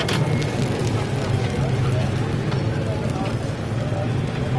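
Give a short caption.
A metal spatula clinks several times against a tawa as a chicken mixture is stirred. After an abrupt cut, oil sizzles steadily under a shami patty and a burger bun frying on the flat griddle.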